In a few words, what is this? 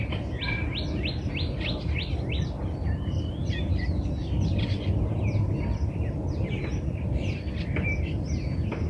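bird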